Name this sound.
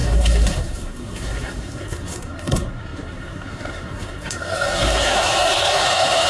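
heat gun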